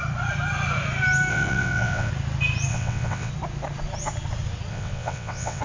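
A rooster crowing once, a long call lasting about two seconds near the start, followed by chickens clucking in short sharp notes.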